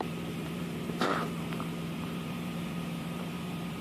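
Biting into the firm skin of a wild rose hip and chewing it: a sharp click just after the start and one short crunch about a second in, followed by a few faint chewing ticks, over a steady low hum.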